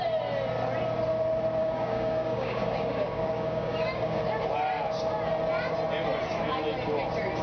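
People's voices over a steady mechanical hum that holds a constant tone, with a short falling whine at the very start.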